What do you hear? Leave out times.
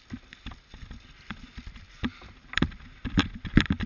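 Mountain bike riding over a wet, muddy trail: tyres rolling and splashing through mud and puddles, with frequent knocks and rattles of the bike over bumps.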